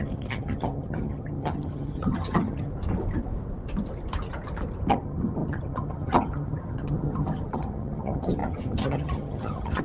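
Small waves lapping and slapping against the aluminium hull of a small boat, a run of irregular splashy knocks over a low wind rumble on the microphone.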